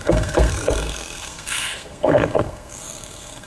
Lithuania, Vyzuonos, singing trees
some windfall and here are many pine-trees rubbing against each other